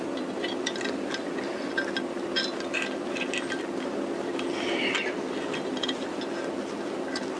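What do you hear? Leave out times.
Light metallic clinks and rattles, scattered throughout, as a bare Honda CBR1000F crankshaft with its connecting rods and chain is handled and turned by hand.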